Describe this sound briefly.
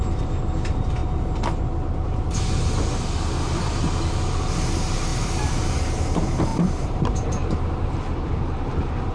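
Inside a moving city bus: steady low engine and road rumble with a faint whine.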